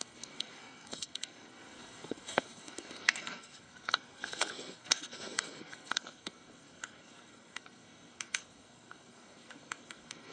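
Handling noise from a handheld camera and light rig: scattered sharp clicks and rustling, busiest in the middle, with a short rustle near the end.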